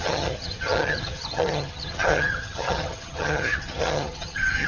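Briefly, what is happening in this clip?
Hand milking.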